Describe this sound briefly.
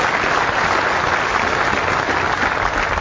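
Large audience applauding steadily, a dense unbroken clatter of many hands clapping.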